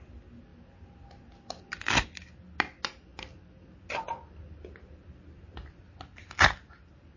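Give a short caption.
Plastic toy knife slicing apart velcro-joined plastic play fruit and vegetables: irregular clicks and taps of plastic, with short rips as the hook-and-loop halves pull apart.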